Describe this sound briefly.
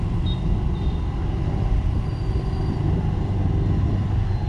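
Road traffic heard from a moving vehicle: a steady engine and road rumble.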